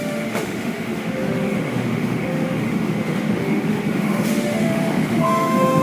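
Automatic tunnel car wash heard from inside the car: a steady rush of water spray and cloth mitter curtains washing over the roof and windshield, with the wash machinery running. It grows louder toward the end, and a single knock comes about half a second in.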